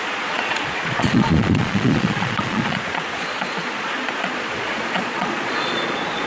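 An insect buzzing briefly about a second in, with scattered light clicks and taps around it.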